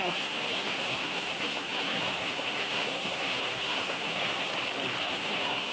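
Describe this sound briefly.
Shallow rocky creek with a strong current rushing over rocks and small cascades: a steady hiss of whitewater.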